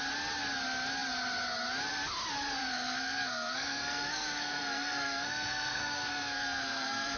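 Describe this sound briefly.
FPV freestyle quadcopter's electric motors and propellers whining loudly, the pitch wobbling up and down with the throttle.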